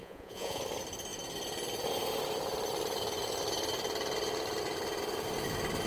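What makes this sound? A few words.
jackhammer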